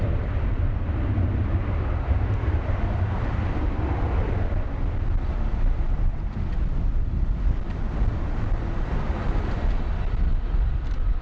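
Distant Boeing 787's GE GEnx jet engines running at low taxi power, a steady rumble. Heavy wind buffeting on the microphone fills the low end.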